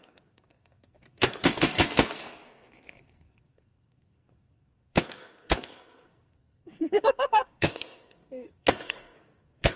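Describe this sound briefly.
Spyder paintball marker firing CO2-powered shots: three single shots.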